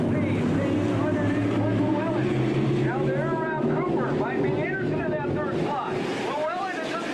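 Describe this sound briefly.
Pack of dirt-track modified race cars running at speed, their engines rising and falling in pitch as they rev through the turns and pass by.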